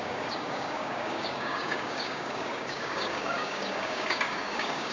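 City street ambience with small birds chirping faintly, a short high chirp about every half second. Just over two seconds in comes a brief, very high-pitched whine.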